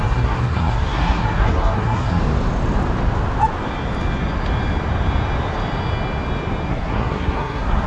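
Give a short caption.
Low rumble of wind on the microphone and road noise while riding a bicycle through city traffic.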